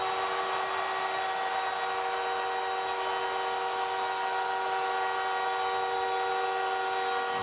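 Montreal Canadiens' arena goal horn sounding a steady, unbroken chord over crowd noise, celebrating a goal just scored.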